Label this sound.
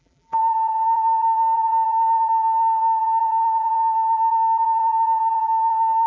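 test tone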